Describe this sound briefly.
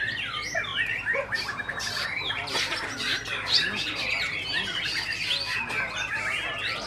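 White-rumped shama singing in its cage amid a dense chorus of many other caged songbirds singing at once, a busy unbroken tangle of quick chirps, trills and whistled glides.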